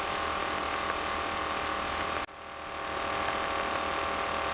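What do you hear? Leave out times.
Steady hum and hiss of the RV-9A's cockpit intercom audio between words, with a few faint steady tones and no engine sound standing out.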